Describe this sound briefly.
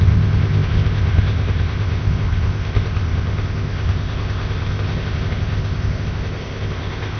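BMW R1200GS Adventure's boxer-twin engine running on the move, a loud steady rumble whose pitch rises and falls with the throttle.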